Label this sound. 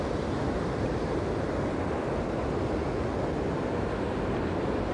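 stream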